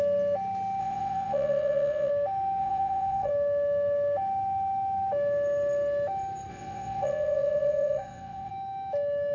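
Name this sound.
level crossing alarm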